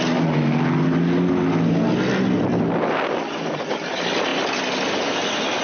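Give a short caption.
Demolition derby car engines running and revving as the cars drive out through deep mud.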